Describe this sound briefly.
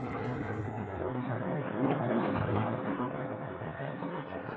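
Fighter jet flying overhead.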